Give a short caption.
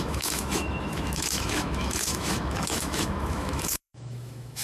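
Hands squeezing and kneading a glossy slime, giving rapid sticky clicks and pops as air pockets burst.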